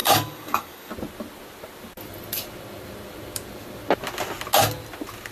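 Spot welder firing twice, about four and a half seconds apart: two sharp snaps, each with a brief low hum, as the thin tungsten filament's nickel tab is welded onto its lead. Fainter clicks come in between.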